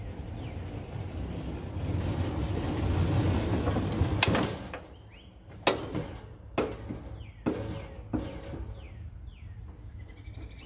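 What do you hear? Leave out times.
Small-gauge locomotive rumbling up the siding.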